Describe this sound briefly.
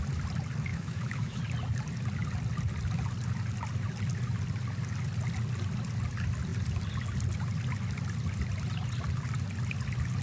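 A small brook flowing steadily over rocks.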